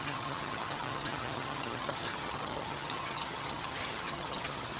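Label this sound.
cricket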